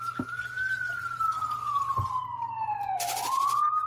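A siren wailing, one tone gliding slowly up and down about every four and a half seconds; it is the loudest sound. Under it, tap water runs over rice in a metal mesh strainer in the sink, stopping a little past halfway, then splashing in two short bursts near the end.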